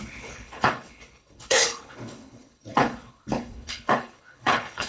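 Kitchen clatter: about half a dozen sharp, irregular knocks of a knife on a wooden chopping board and of dishes and utensils being handled.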